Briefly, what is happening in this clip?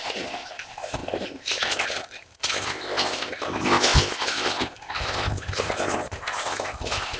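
Shallow pond water sloshing and splashing around a person wading through it with a fishing net, in uneven surges.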